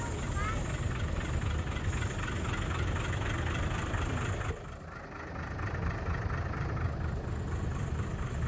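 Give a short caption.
Diesel tractor engines running as light-decorated tractors drive past close by.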